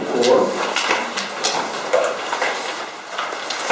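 Sheets of paper being leafed through and turned, a string of short rustles and light knocks, with a little murmured speech among them.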